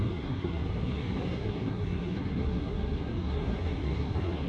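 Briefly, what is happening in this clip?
Diesel-hauled freight train passing.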